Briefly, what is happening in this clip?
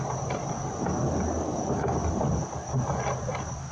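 Crickets trilling steadily in the background, one thin high-pitched note.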